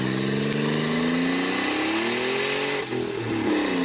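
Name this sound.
car engine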